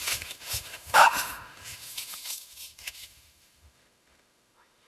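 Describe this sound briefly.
Footsteps and thumps on wooden stairs.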